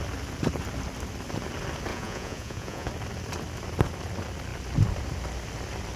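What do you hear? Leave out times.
Steady rain falling, with a few sharp taps close by standing out above the steady rain.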